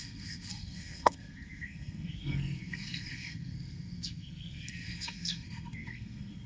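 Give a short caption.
Wooden rolling pin rolling out stuffed paratha dough on a wooden board: a steady soft rubbing broken by sharp clicks and knocks, many in quick succession late on. Birds chirp now and then in the background over a steady high-pitched tone.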